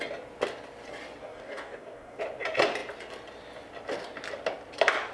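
Fluorescent tubes being worked into the end sockets of a metal-reflector light fixture: scattered clicks and knocks of glass tubes, pins and sheet metal, with a quick cluster of them near the end.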